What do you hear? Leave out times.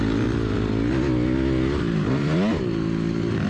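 Motocross dirt bike engine heard from on board, revving up and dropping back again and again as the rider accelerates, shifts and rolls off on the track.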